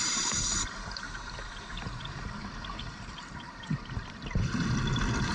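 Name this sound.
scuba regulator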